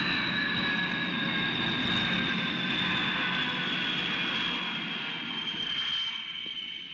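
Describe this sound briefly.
Jet aircraft flying over.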